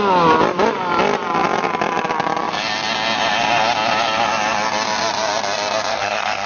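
Longtail racing boat engine at high revs: the pitch drops steeply as it passes, then climbs again about half a second in and holds high and wavering as it runs flat out.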